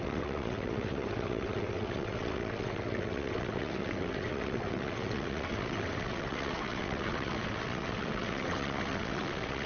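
Boat's outboard motor running at a steady, unchanging pitch, with water and wind noise around it.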